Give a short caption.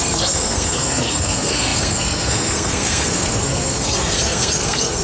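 Outdoor field ambience.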